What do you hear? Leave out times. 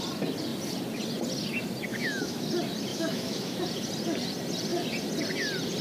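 Birds calling: many short, high chirps that slide downward in pitch, scattered throughout over a faint steady background hiss.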